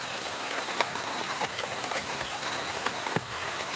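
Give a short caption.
Steady rain falling on a tent, thick with the ticks of single drops, with a faint steady high tone underneath.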